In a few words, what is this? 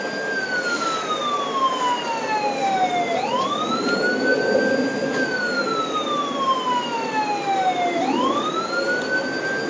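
siren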